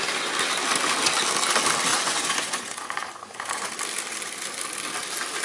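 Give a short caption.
OO-gauge model Class 47 diesel locomotive and train running past on the track.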